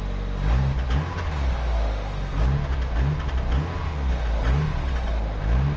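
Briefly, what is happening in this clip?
Mazda MX-5 Miata NB's four-cylinder engine heard at the tailpipe through a Supercat aftermarket muffler.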